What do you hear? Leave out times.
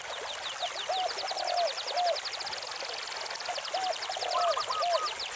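Stream water rushing over rocks in a steady hiss.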